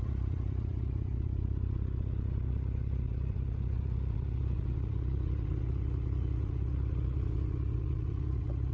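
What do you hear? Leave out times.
Porsche 911 Targa 4S flat-six engine idling with a steady low drone while the Targa roof mechanism is operating.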